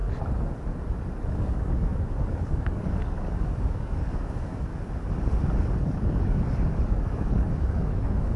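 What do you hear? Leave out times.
Wind buffeting the camera microphone: a loud, low rumble that swells and eases unevenly throughout.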